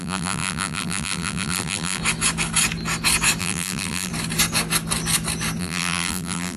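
A metal scratcher tool scraping the coating off a lottery scratch-off ticket in quick, repeated back-and-forth strokes, several a second, which thin out near the end.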